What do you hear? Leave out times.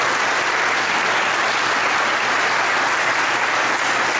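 Congregation applauding.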